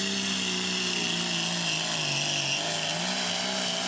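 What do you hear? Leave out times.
Turbocharged diesel engine of a John Deere light pro stock pulling tractor running flat out under load, with a high whine over the engine note.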